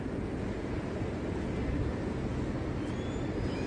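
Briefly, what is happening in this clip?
Steady low rumble of outdoor city street noise.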